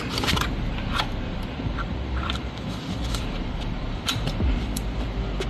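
Hands fitting a rubber oil catch can (PCV) hose into place: scattered rustles and small clicks, with one sharp click about three and a half seconds in.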